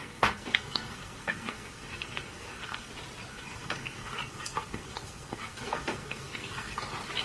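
People chewing crispy fried chicken: scattered soft crunches and mouth clicks at an irregular pace.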